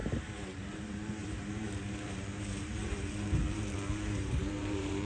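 Steady engine drone with a slightly wavering pitch, cut off suddenly near the end.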